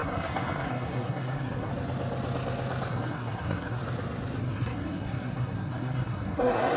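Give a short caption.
Tank cars of a passing freight train rolling by, with steady wheel-on-rail clatter.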